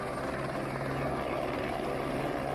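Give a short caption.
Light single-engine helicopter hovering low, its rotor and turbine engine running steadily.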